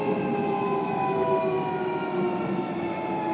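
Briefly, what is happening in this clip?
JR Kyushu 305 series EMU's Toshiba permanent-magnet-motor VVVF inverter and traction motors whining as the train slows, several tones falling slowly together in pitch over the rumble of wheels on rail, heard from inside the motor car.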